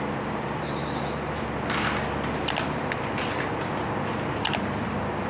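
Steady low electrical-sounding hum, with two sharp double clicks about two seconds apart near the middle.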